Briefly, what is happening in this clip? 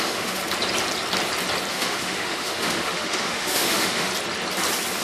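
Breaded pork cutlets deep-frying in canola oil, a steady sizzling and bubbling that swells and eases.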